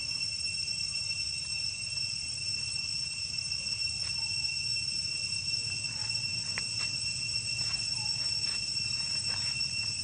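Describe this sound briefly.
Steady, unbroken high-pitched drone of insects.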